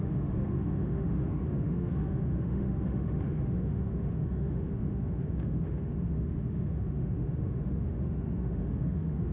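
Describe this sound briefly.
Cabin noise of an Airbus A330-300 at takeoff thrust, its Rolls-Royce Trent 700 engines heard from a window seat over the wing as the aircraft rotates and climbs away: a loud, steady, low-pitched rush.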